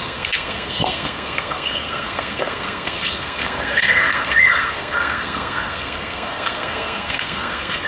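Rural outdoor ambience: a bird calls briefly about four seconds in over a faint steady high hiss, with a few sharp clicks and taps scattered through, the loudest shortly before the end.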